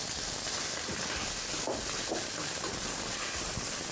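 Leftover cooked rice sizzling in hot olive oil with garlic in a stainless steel pot: a steady frying hiss, with a few short clicks and scrapes from the spoon stirring it.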